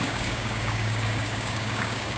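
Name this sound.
stream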